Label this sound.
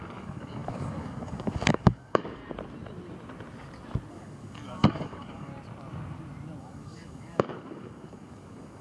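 fireworks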